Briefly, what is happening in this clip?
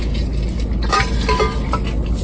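A person drinking in gulps from a large insulated tumbler, with small wet mouth sounds and a couple of sharp clicks, over a steady low hum.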